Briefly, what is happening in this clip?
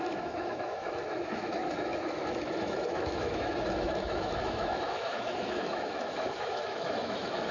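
Model Thomas the Tank Engine locomotive on a garden railway, its electric motor and gears whirring steadily as it runs along the track, the pitch drifting slowly up and down.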